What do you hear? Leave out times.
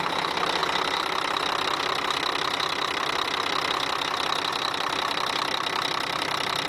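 Volvo D12 inline-six diesel of a semi truck idling steadily, warming up after a cold start.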